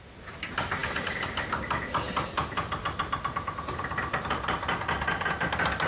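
A fast run of sharp knocks, several a second, starting about half a second in and growing louder, ending in one loud thump near the end.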